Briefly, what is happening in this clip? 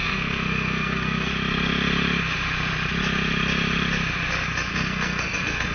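Dirt bike engine running under the rider.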